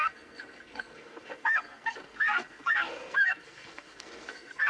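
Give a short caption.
Hunting beagle baying in short, high yelps, one after another with brief pauses. This is typical of a hound giving tongue on a hare's scent while flushing it from cover.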